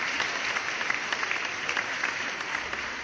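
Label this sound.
applause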